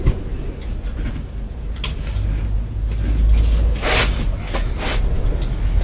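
Hand tool working screws on metal: soft scraping and rubbing with scattered clicks, the loudest scrape about four seconds in.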